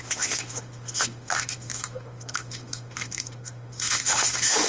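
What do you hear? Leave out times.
Hands opening a box of Upper Deck Synergy hockey cards and its foil packs: scattered clicks and crackles of cardboard and card stock.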